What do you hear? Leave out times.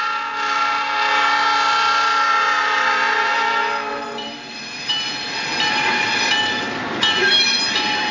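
Train running on jointed track, heard from aboard.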